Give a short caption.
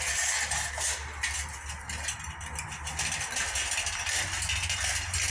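Notched sheet-steel drywall U track being flexed and bent by hand, its cut tabs clinking and rattling against each other in irregular metallic clinks.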